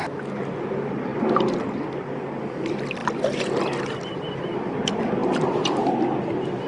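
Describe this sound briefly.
Water splashing and sloshing against a kayak hull as a hooked stingray thrashes at the surface beside it, with a burst of splashing early and many small sharp clicks later.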